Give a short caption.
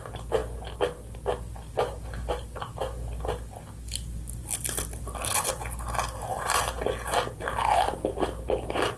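Close-miked eating: repeated crisp bites and crunchy chewing of chocolate-coated treats, a chocolate bar and a wafer ice-cream cone.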